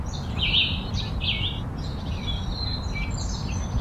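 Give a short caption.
Songbirds calling.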